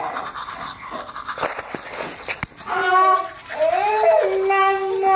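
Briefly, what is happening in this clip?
Babies fussing.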